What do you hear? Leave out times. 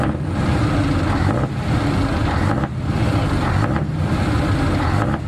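Heavy truck diesel engine running loud through open exhaust pipes, revved in repeated bursts.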